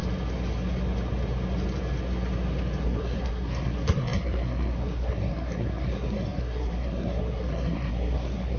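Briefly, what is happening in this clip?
Steady low rumble inside the cabin of an Embraer E195 jet taxiing slowly, its engines at idle.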